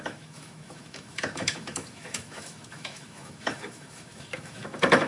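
Scattered metal clicks and knocks as the 2016 Nissan Versa's front steering knuckle and hub assembly is worked onto the lower ball joint stud. A louder cluster of knocks comes about five seconds in, over a faint low hum.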